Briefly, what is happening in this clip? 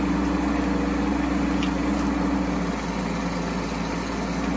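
Bobcat E10 mini excavator's diesel engine running steadily under working load while it digs a trench.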